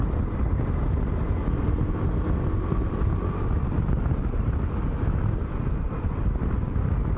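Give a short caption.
Scooter engine running under a steady rush of wind on the microphone while riding, its hum drifting gently up and down in pitch.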